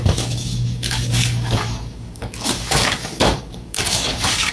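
Sheets of printed paper rustling as they are picked up and leafed through, in a handful of short, soft scrapes and crinkles.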